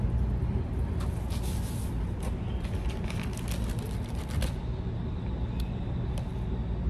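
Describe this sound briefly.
Steady low rumble of a car heard from inside the cabin, with bursts of crackling and rustling as a takeout burger is handled and eaten.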